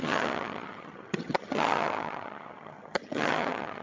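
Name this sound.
firework battery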